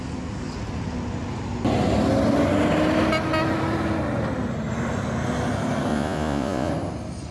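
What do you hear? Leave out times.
Diesel semi trucks driving past with engines running, and a few short horn toots.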